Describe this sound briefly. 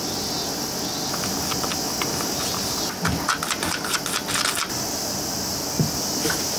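Clear plastic piping bag crinkling as meringue is spooned into it, in two bursts of rapid crackles.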